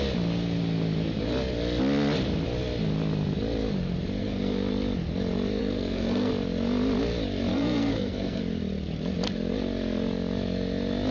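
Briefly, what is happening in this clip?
2004 Honda CRF250R dirt bike's single-cylinder four-stroke engine revving under way, its pitch rising and falling over and over with throttle and gear changes.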